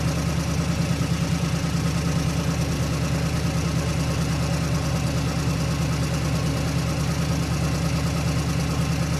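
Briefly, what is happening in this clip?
Truck engine running steadily, a low even pulsing drone that holds one pitch with no revving.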